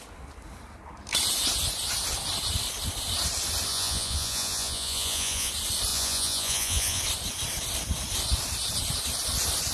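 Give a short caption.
Garden-hose spray nozzle rinsing cleaning foam out of an air-conditioner filter mesh: a faint, steady hiss of water spray.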